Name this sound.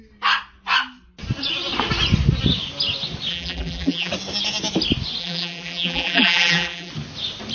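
dog, goat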